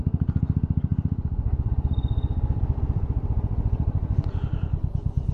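Motorcycle engine running as the bike is ridden, with a steady, even beat of exhaust pulses.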